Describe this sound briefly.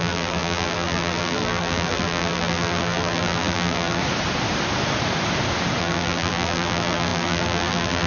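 Lower Wallace Falls rushing steadily, a full, even sound of cascading water.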